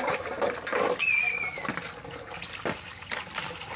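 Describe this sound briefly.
Tap water pouring and splashing into an aluminium basin as hands rinse tamarind pods in it, with sloshing and short splashes.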